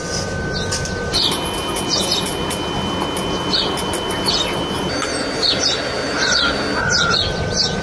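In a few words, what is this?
whisk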